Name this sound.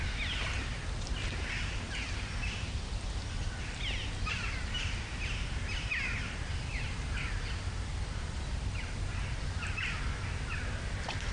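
birds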